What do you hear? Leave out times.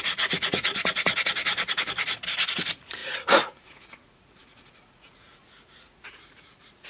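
A sanding block rubbed quickly back and forth along the paper-covered edge of a box, smoothing down the sharp edges where the papers meet. It comes in two spells of rapid strokes.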